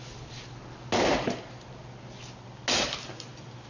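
Two sharp blows of a splitting maul driven into a hickory log on a chopping stump, a little under two seconds apart.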